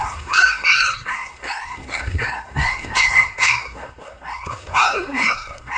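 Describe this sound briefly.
A litter of young puppies whining and yelping, many short high cries overlapping almost without pause.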